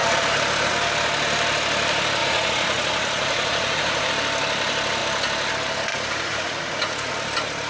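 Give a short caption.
Tractor diesel engine running steadily under load while pulling a reversible mouldboard plough through dry soil.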